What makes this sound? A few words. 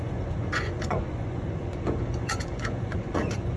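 pipe wrench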